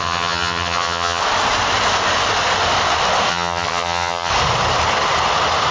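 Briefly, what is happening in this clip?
O gauge model train of Lionel 0-6-0 dockside switcher locomotives and a rotary snowplow rolling on three-rail track.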